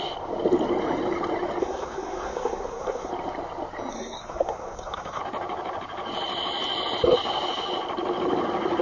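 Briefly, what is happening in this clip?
A scuba diver breathing through a regulator underwater.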